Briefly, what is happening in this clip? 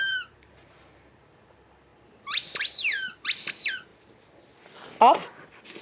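A squeaky plush toy being squeezed, giving a run of high, shrill squeaks in two bunches, several dropping in pitch as they end.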